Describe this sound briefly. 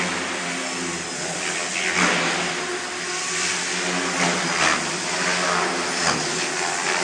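MSH Mini Protos electric RC helicopter in flight: the steady whine of its Scorpion brushless motor and drivetrain.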